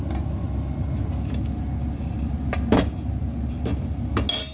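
Fritter batter deep-frying in hot oil under a steady low rumble. A metal spoon clinks against a stainless-steel mixing bowl about three seconds in and again near the end; the last clink is the loudest and rings briefly.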